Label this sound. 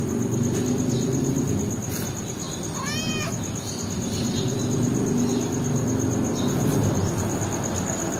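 cat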